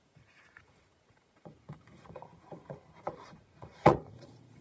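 Plastic Blu-ray case and cardboard slipcover being handled, with rubbing and small clicks, then a single sharp knock about four seconds in.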